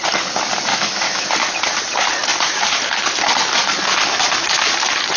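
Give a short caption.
Hoofbeats of a ridden Missouri Fox Trotter horse at a gait: a quick, steady run of sharp clip-clops that grows louder on a gravel road.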